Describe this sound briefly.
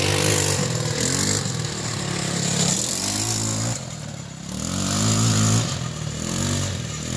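TaoTao 150cc four-stroke ATV engine under way, its pitch rising and falling with the throttle.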